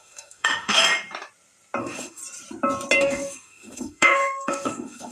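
A wooden spoon stirring thin vermicelli in a stainless steel pot, knocking against the pot four or five times, each knock ringing briefly in the metal. About half a second in there is a clatter as the noodles are tipped from a plate into the pot.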